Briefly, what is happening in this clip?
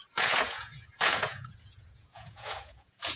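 Bamboo being chopped with a blade.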